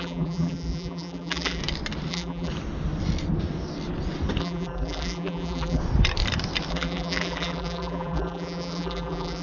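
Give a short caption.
Aerosol spray-paint can hissing in short, repeated bursts as paint goes onto a truck's metal side panel, over a constant low rumble and rubbing.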